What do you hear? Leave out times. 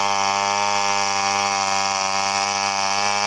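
Two-stroke chainsaw running at full throttle as it rips lengthwise through a coconut log.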